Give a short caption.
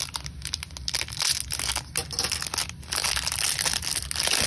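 Clear plastic wrapper of a trading-card pack crinkling and tearing as it is opened, in a run of sharp, irregular crackles.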